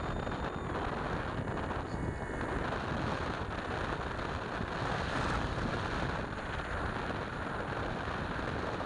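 Steady wind rush and buffeting on the microphone of a wing-mounted onboard camera on an electric RC model warplane in flight, with its motor and propeller under the wind noise. It gets louder briefly about five seconds in, as the plane banks into a dive.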